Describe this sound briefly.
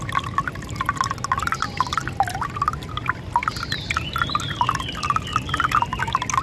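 A thin stream of water pouring off a rusty metal ledge into a shallow pool, a continuous patter of small splashes and trickling.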